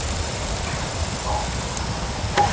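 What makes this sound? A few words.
horse hooves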